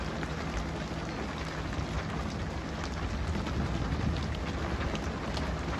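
A small boat's engine running steadily with a low drone, under a loud, even rush of water and wind noise with scattered crackles.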